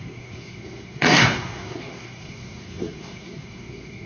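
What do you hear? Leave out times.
Homemade firework star cake firing shots.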